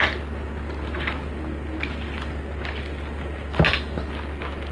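Hand kneading and pressing a crumbly khoya, egg and flour dough in a metal tray: soft squishing and rubbing, with a short knock just after the start and another about four seconds in, over a steady low hum.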